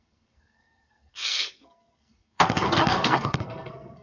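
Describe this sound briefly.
Heavy barbell loaded with iron plates racked onto the steel uprights of a bench-press bench: a sudden loud metallic clang with the plates rattling and ringing, just after a sharp exhale from the lifter. Breathy exhales and scattered knocks and rustles follow.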